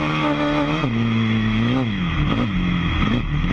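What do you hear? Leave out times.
ATV engine revving up and down over and over as the throttle is worked on the trail, its pitch rising and falling.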